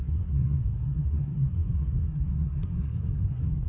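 Steady low rumble of a car's engine and tyres on the road, heard from inside the cabin while the car is driven.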